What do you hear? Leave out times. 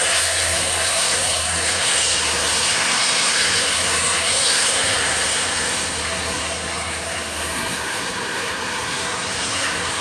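Freight train rolling slowly past: steel wheels on rail with wavering squeals that slide up and down in pitch, over the low throb of a BNSF diesel locomotive's engine.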